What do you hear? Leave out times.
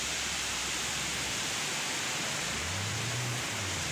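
Steady rushing of floodwater across a street with rain falling, a dense even hiss.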